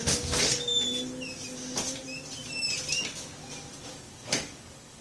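Rustling and light knocks from the camera being handled, with a few short high chirps between about one and three seconds in and one sharp click near the end.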